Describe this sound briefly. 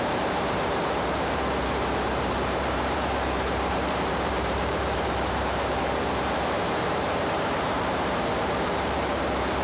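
Loud, steady machinery noise of a ship's engine room, with a low hum underneath that holds on without a break.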